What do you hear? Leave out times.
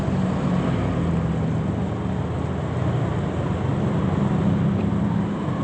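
Motorcycle engine running while riding in slow, heavy traffic, its pitch rising and falling with the throttle, over steady road traffic noise.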